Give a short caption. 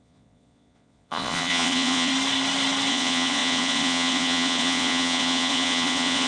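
Ninja BL492UK Auto-IQ blender's motor blending milkshake on its Blend program, a loud, steady high whine.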